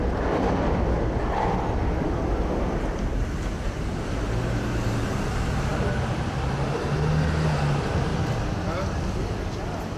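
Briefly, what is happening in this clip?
City street noise under an elevated railway.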